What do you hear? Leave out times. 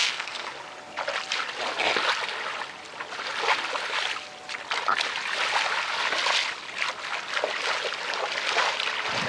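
Feet wading through shallow, muddy paddy water, with irregular sloshing and small splashes as they step and squelch in the mud.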